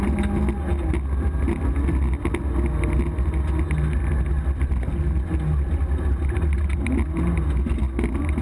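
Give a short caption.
Rally Opel Manta GTE's four-cylinder engine heard from inside the cabin, driven hard, its note climbing and dropping back again and again through gear changes, over a heavy low rumble.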